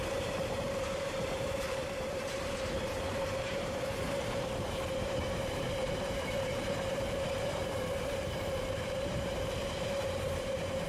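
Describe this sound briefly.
Diesel-electric coal train passing.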